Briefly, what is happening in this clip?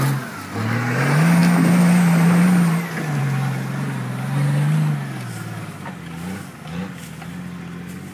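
Classic Range Rover's engine revving up and down, the note rising and falling several times as it crawls up a steep, rutted mud track.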